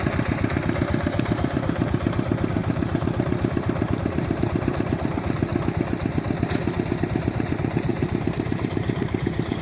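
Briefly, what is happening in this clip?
Two-wheel hand tractor's single-cylinder engine running steadily under load as it ploughs a flooded rice paddy, with an even, rapid firing beat.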